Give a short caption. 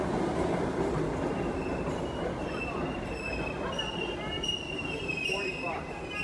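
R68A subway train pulling into the station and braking to a stop.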